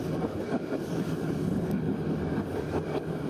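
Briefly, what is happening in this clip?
Diesel-electric locomotive hauling a train at steady running speed: continuous engine drone and the rumble of wheels on the rails, with a few faint wheel clicks, heard from the front of the train.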